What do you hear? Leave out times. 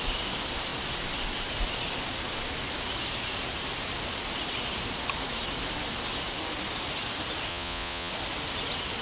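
Insect chirping outdoors in a steady, even, high-pitched pulsing rhythm that carries on unbroken, with a few faint short chirps scattered through it.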